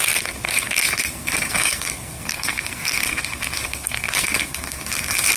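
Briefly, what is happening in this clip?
Soft, irregular crinkling and rustling of a thin plastic bag as a pad-wrapped sample bottle is worked into it with gloved hands.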